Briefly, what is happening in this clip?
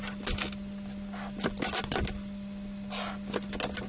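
Drawing instruments (a wooden ruler, a plastic set square and a marker) being set down, shifted and tapped on a drawing board, giving irregular sharp knocks and clicks, sometimes several in quick succession, over a steady low hum.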